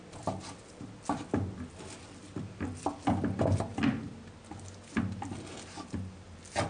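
Wooden spatula knocking and scraping against a non-stick frying pan as it chops up a block of raw ground meat: about ten soft, irregular knocks.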